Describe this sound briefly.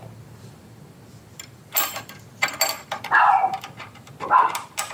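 Small metal engine parts clicking and clinking together as a Predator 420's crankshaft and connecting rod are fitted by hand inside the open crankcase. Faint scattered ticks.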